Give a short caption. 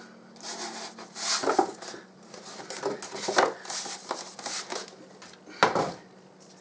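Masking tape being pulled off the roll and torn, mixed with foam airframe parts rubbing and knocking as they are handled and taped together for a trial fit: a string of irregular rasps, rips and rubs with short pauses between.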